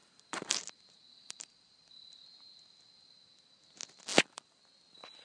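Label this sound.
insects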